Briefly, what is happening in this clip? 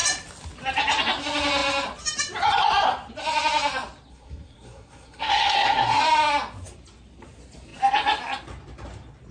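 Many goat kids bleating over and over, short and long calls overlapping, some with a wavering pitch.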